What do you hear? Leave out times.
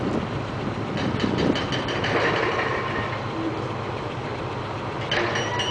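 Small tug's twin Detroit Diesel two-stroke engines running steadily at idle.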